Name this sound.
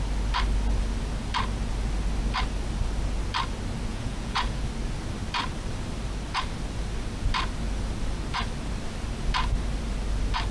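clock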